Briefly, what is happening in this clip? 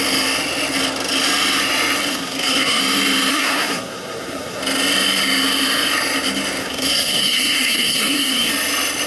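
Wood lathe running at about 1400 rpm with a steady hum while a small hand-held tool scrapes out the inside of a spinning hardwood goblet cup.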